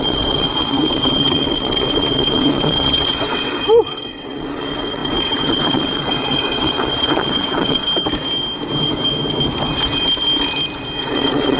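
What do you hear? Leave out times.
Mountain bike rattling and its knobby tyres crunching over a rocky dirt trail while descending.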